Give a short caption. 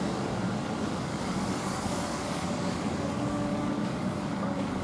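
Long-reach demolition excavator running steadily as its jaws work at a concrete wall.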